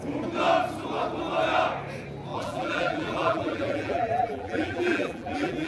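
A group of voices shouting together in loud surges, rising and falling about once a second.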